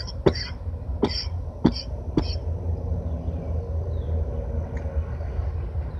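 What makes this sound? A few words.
cough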